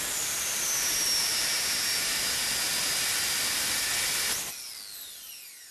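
Metal-cutting chop saw cutting through steel: a steady hissing grind with a high whine that sinks slowly in pitch. About four and a half seconds in, the cut ends and the blade spins down, its whine falling away.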